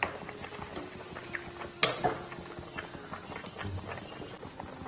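Pot of fish broth at a rolling boil, bubbling steadily, while a spoon is moved through it; there is a sharp clink about two seconds in.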